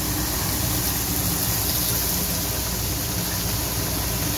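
Boondi, drops of gram-flour batter, deep-frying in hot oil in a wok with a steady, even sizzle as more batter drips in.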